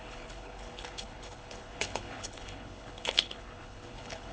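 Metal spoon stirring diced raw mango pickle in a metal pan: a series of irregular sharp clinks of the spoon against the pan, the loudest a cluster about three seconds in.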